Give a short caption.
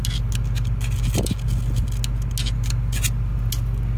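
Excavator's diesel engine idling steadily, under scattered light metallic clicks and scrapes as the mulcher rotor's teeth are handled and a tool is poked into a tooth's bolt hole.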